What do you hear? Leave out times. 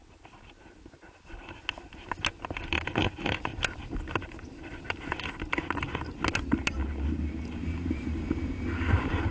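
Tandem paraglider launch heard from a harness-mounted camera.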